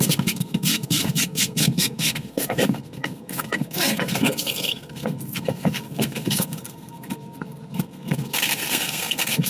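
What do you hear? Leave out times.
Steel notched trowel scraping and spreading thin-set mortar, in quick repeated strokes, combing the mortar bed for a large porcelain floor tile.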